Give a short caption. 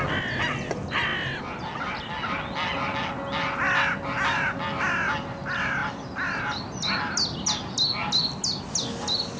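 Geese honking in a long run of repeated calls, mixed with other bird calls.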